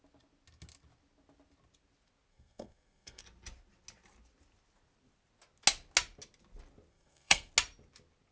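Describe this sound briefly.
A ratchet wrench clicks softly as the wheel bearing's bolts are run into an aluminium steering knuckle.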